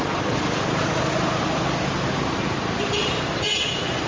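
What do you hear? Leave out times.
Steady outdoor background noise.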